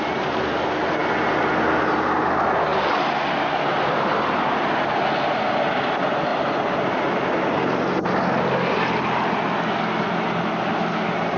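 Steady running noise of a moving vehicle, engine, tyres and wind together, heard from on board as it drives along a road. The noise changes character abruptly about three seconds in, and there is one short click near the middle.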